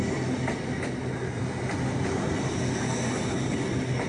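Lumo Class 803 electric multiple unit arriving and passing close by on the platform road: a steady rumble and low hum of the moving train with a few faint clicks.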